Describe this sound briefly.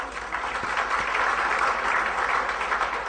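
Audience applauding.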